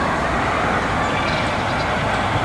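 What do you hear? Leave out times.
Distant diesel locomotive, the Class 47 D1842, running steadily with a low rumble, while birds chirp in short calls now and then.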